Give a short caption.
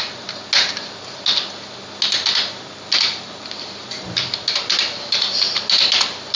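Keystrokes on a computer keyboard.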